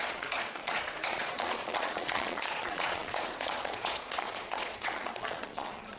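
Audience applause: many hands clapping densely and unevenly, with voices chattering underneath.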